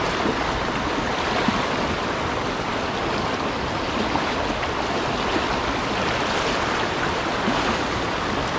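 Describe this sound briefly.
Fast river current rushing and splashing steadily around the wader, close to the water's surface.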